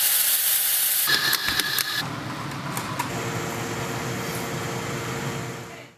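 Espresso machine: a loud burst of steam hiss lasting about a second, a few clicks and clatter, then a steadier hiss and hum with a low tone while espresso pours into the shot glasses. It all fades out near the end.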